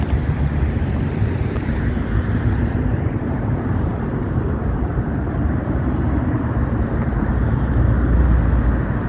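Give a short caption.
Road traffic: a steady rumble of passing cars' engines and tyres on a city road.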